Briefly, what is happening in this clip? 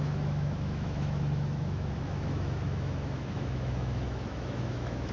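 Rushing water of a mountain river running over rocks, a steady, even noise.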